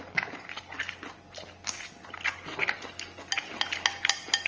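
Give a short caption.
Wooden chopsticks clicking and scraping against a ceramic rice bowl as rice and braised pork are shoveled into the mouth, with close-up eating sounds. There are many small clicks throughout and louder scraping spells now and then.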